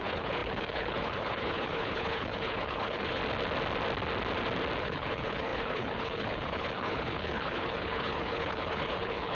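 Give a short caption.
Loud, steady wind roar over the microphone of a bicycle-mounted camera on a fast downhill descent, with a steady hum running through it.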